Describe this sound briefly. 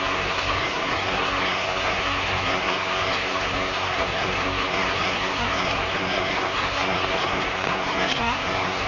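Rotating peanut coating drum running steadily: a constant low motor hum under a dense rattling hiss of peanuts tumbling inside the drum while they are coated with flour.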